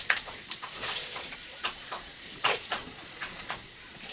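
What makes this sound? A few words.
frying oil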